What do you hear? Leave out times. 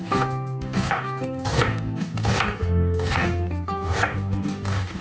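Santoku knife slicing thin shreds off a fresh cabbage wedge on a wooden cutting board.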